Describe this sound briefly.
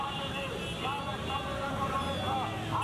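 Many motorcycle engines running and revving together as a dense mass, mixed with crowd voices shouting.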